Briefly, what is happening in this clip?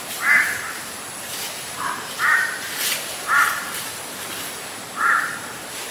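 Newborn macaque giving short, repeated high calls from its mother's arms, seven in all at irregular gaps.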